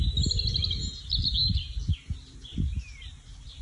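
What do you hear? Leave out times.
Several songbirds singing and chirping.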